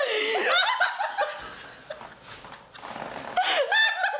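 Women laughing hard. There is a loud burst of laughter at the start, which dies down in the middle, then a second loud burst about three and a half seconds in.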